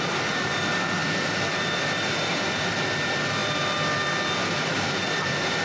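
CNC wood router's spindle running at speed and cutting a groove into a wooden door panel: a steady hiss with a steady high whine, unbroken throughout.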